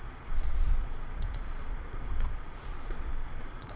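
A few scattered clicks of computer keys, such as the Enter key sending a typed terminal command, with a dull low thump about half a second in.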